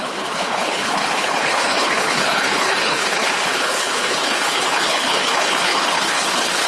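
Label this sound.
fire engine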